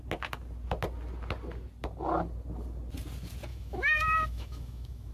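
A domestic cat meows once in the second half, a short call that rises and then holds, begging for cat food held out to it. Before that come a few sharp clicks.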